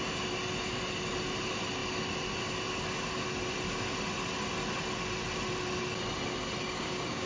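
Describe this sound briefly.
Steady roar of airflow and engine noise inside the cockpit of a Tornado GR4 in flight, its two RB199 turbofans and cockpit air conditioning giving steady whining tones over the rush.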